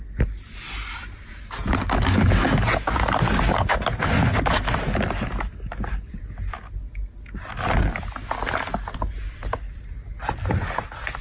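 Crinkling and rustling of a firework cake's foil top and paper wrapping as it is picked up and turned in the hand, densest for a few seconds early on, then in two shorter bouts near the end.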